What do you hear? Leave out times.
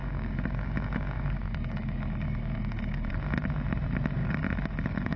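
Yamaha R1 inline-four sportbike engine at low road speed, heard through an onboard camera, swelling and easing with the throttle several times.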